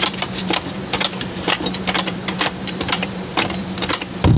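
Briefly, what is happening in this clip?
A jack being worked to raise a car's lower control arm and push its ball joint up into the steering knuckle.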